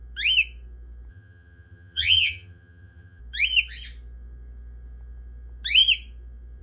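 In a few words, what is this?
cockatiel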